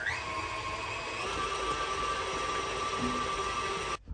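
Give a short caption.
Electric stand mixer beating cake batter: the motor starts up, its whine rising in pitch as it speeds up to medium, runs steady.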